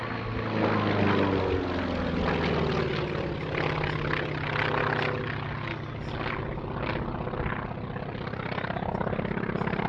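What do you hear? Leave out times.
Grumman Wildcat's radial piston engine running through an aerobatic routine.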